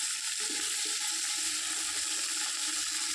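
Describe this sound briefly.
Chopped vegetables frying in hot oil in an aluminium pot, a steady sizzling hiss.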